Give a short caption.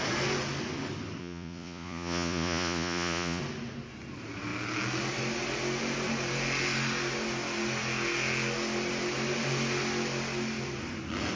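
Monster trucks' supercharged V8 engines revving hard again and again.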